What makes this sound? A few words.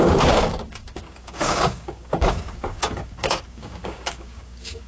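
sliding door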